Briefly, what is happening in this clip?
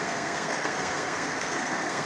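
Heavy rain falling steadily, a dense, even hiss with now and then a single louder drop striking nearby.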